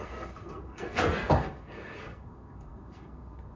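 Thuds of a person's hands and feet landing on an exercise mat as he drops down into a burpee. There are two louder thuds about one and a half seconds in.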